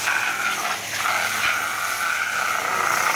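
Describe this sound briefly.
Corded electric disc sander running steadily with its pad pressed against pool plaster, sanding down the peeling surface.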